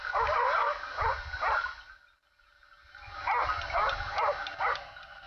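Hunting dog barking and yelping in quick runs of short calls, breaking off briefly about two and a half seconds in.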